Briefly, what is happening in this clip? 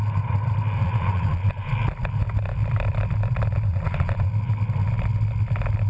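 Steady wind and road rumble on a camera riding along on a bicycle at about 20 mph, with many small knocks from bumps in the pavement.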